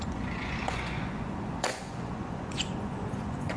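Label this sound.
footsteps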